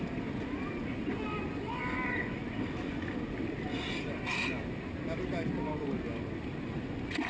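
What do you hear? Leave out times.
Pool water lapping and sloshing against the wall as a swimmer shifts in the water at the backstroke start.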